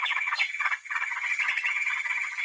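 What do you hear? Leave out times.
Green leafbird (cucak ijo) calls from a bird-trapping lure recording of fighting calls: a loud, dense, rapid chatter of repeated notes that runs almost without pause, with a few very short gaps.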